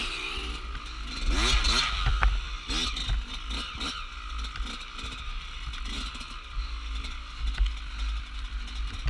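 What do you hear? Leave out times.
Off-road dirt bike engine revving up and down as it is ridden along a rough forest trail, heard close from the bike's camera mount, with a heavy low rumble from the bumpy ride.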